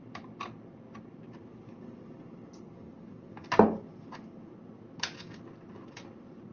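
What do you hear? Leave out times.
Scattered small clicks and taps of a screwdriver and loose screws against a laptop's plastic bottom cover, over a low steady hiss.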